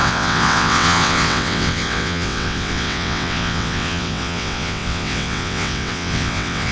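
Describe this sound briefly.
Plarail Tobu 70090 series (TH Liner) battery-powered toy train running on plastic track: its small motor whirring and its wheels running on the rails.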